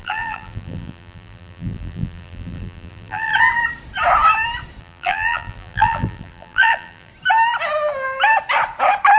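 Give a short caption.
Pack of beagles baying while running a cottontail rabbit's scent. A few spaced calls come first.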